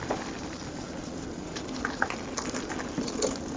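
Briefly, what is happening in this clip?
Riese & Müller Superdelite Mountain e-bike's tyres rolling over a leaf-covered dirt trail: a steady rolling noise with scattered small crackles and ticks.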